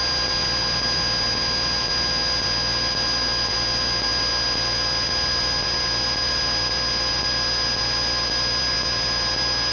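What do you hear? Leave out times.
Cessna 172N's four-cylinder Lycoming engine and propeller at full takeoff power, a steady drone with thin high whines over it, heard through the cockpit intercom as the plane rolls down the runway and lifts off.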